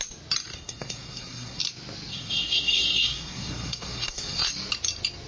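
Metal fork and spoon clinking and scraping against a metal plate heaped with fried pork pieces: a scatter of sharp clinks, with a short squeaky metal-on-metal scrape about halfway through.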